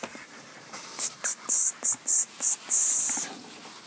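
Whiteboard eraser rubbing across the board: a quick series of about six short hissing strokes back and forth, the last one longer.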